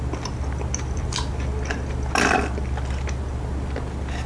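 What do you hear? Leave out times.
Milk sucked through a straw from a paper milk carton, with scattered short sucking and swallowing sounds.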